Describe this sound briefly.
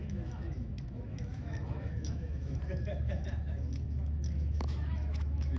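Indistinct background voices over a steady low hum, with scattered light clicks and snaps from playing cards being squeezed, bent and turned over at a baccarat table.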